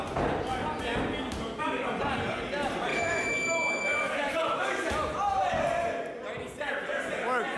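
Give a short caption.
Boxing gloves landing in a sparring exchange, a run of short thuds and slaps on gloves, headgear and body, with voices calling out in a large echoing room.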